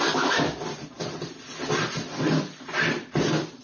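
Small hand saw (segueta) drawn back and forth over a cardboard parcel in repeated strokes, about two a second in the second half, the blade not cutting through.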